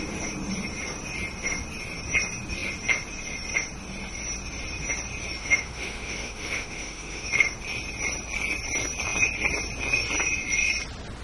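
Selenite crystal wands tapped and clicked together in irregular light taps, over a steady high ringing tone that cuts off suddenly near the end.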